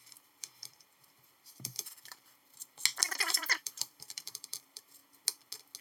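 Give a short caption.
Kitchen knife trimming fat from a raw crane thigh on a plastic cutting board.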